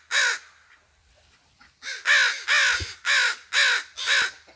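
Crows cawing, yelling at a person they are following: a couple of caws, a pause of about a second and a half, then a steady run of repeated caws, about two a second.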